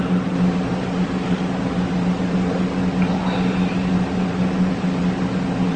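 A steady low hum from a running appliance or motor, with a couple of faint light sounds over it about halfway through.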